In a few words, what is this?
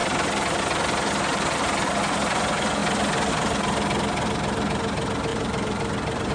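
truck engine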